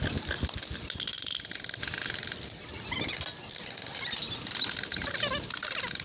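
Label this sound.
airsoft gun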